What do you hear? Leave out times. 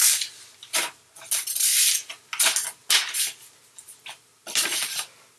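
Paper rustling as pages of a spiral-bound notebook are flipped and handled: a string of short, irregular rustles and scrapes.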